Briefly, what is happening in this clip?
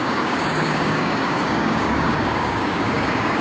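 Steady traffic noise from a city street: an even rush of passing cars.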